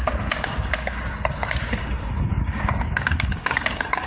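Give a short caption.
A dog running on concrete with its leash dragging behind it: irregular clicks and light metallic clinks as the leash and its clasp bounce and scrape over the ground, along with the dog's claws on the concrete.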